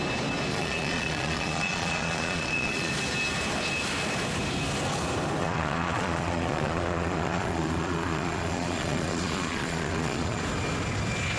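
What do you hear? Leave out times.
A passenger airliner passing close on the runway, its engines running loud with a steady high whine over a heavy rumble; the noise holds.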